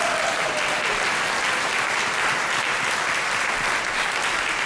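Audience applauding steadily in welcome.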